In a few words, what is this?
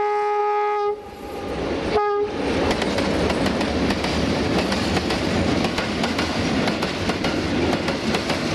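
freight train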